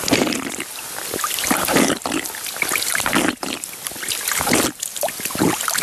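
A hand scooping water at the edge of a pond, splashing and letting it trickle back, in several separate bouts.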